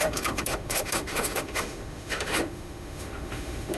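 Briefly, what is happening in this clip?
Small parts being handled and fitted by hand inside a brass model-boat hull: irregular clicks, taps and light scraping of plastic RC servos, their mount and metal fittings, busier in a few spells.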